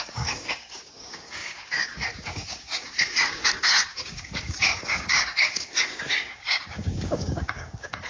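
Small shaggy terrier-type dog panting quickly and breathing close to the phone's microphone, with a short low rumble near the end.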